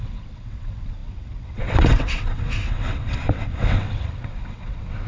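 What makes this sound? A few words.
wind noise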